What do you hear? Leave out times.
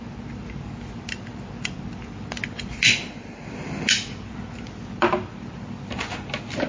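Sharp metallic clicks from handling a knife-shaped metal gas lighter.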